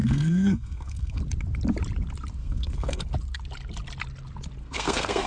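Muddy water splashing and sloshing in a small dug hole as a hand gropes at catfish thrashing in it, with a louder splash about four and a half seconds in.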